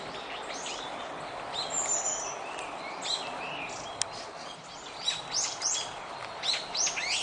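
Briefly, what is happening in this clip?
A mixed flock of long-tailed tits and Japanese tits calling.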